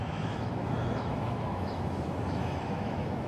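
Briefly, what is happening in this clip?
Street ambience.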